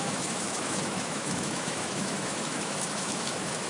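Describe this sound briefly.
Steady rain, an even hiss with scattered faint drop ticks.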